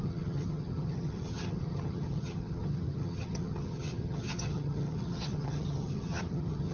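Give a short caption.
Metal spatula scraping and smearing tacky black glue across a Birkenstock sandal's cork-and-rubber sole: an irregular run of short scrapes and small sticky clicks over a steady low hum.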